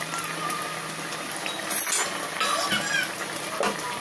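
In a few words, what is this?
frying pan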